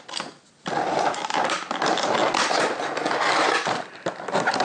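Stiff clear plastic toy packaging crinkling and crackling as it is handled and pulled open, full of small clicks and snaps, with a brief pause about half a second in.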